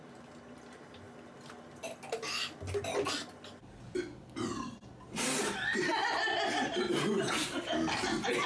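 Young men gulping soda straight from 2-liter bottles, with wet swallowing sounds, then, about five and a half seconds in, loud burping mixed with laughter as the carbonated soda comes back up.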